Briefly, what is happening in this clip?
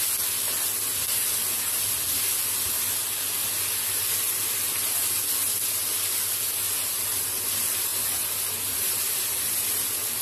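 Soaked moong dal sizzling as it is fried in oil and masala in a nonstick kadai.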